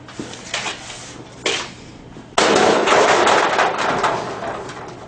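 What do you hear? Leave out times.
Loose dry soil poured and scraped in a metal tray.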